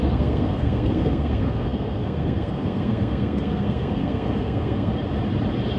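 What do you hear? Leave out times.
Inside the carriage of a Tohoku Shinkansen bullet train running at high speed: a steady, loud low rumble of the train on the line.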